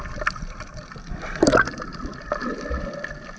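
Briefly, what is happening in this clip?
Muffled underwater noise picked up by a GoPro Hero 7 in its waterproof housing: water swirling and gurgling around the camera with irregular knocks.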